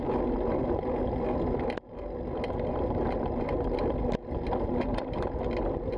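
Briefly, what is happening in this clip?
Mountain bike ridden fast down a rough dirt trail: a steady rumble of tyres and wind on the camera microphone, with frequent clicks and rattles as the bike goes over rocks.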